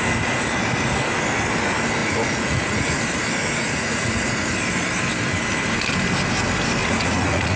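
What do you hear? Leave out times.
Aerosol spray paint can hissing steadily as it sprays a truck wheel.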